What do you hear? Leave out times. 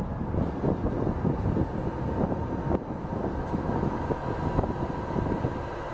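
Tram running along street track: a steady rumble of steel wheels on rail.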